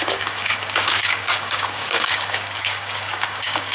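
Close-miked eating sounds: wet chewing and lip smacks as sauce-coated corn kernels from a Cajun seafood boil are eaten by hand, in quick irregular clicks.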